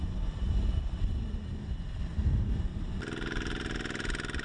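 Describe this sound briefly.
A Kubota crawler combine harvester's engine running as the machine crawls through mud, an uneven low rumble.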